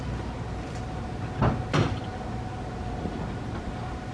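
Two short, sharp knocks about a third of a second apart, about one and a half seconds in, over a steady faint hum.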